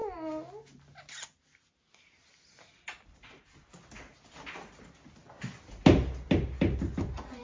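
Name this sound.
baby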